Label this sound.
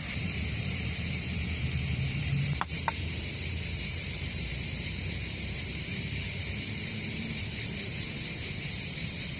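insects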